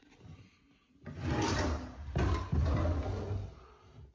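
Wooden bathroom-vanity drawer sliding on its runners, with a sharp knock a little past halfway as it hits its stop, then sliding again.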